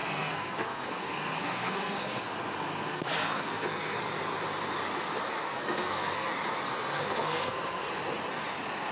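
Tow-truck winch and engine running steadily while a sunken car is pulled from the river on a cable. There is a faint wavering high whine and a few sharp knocks.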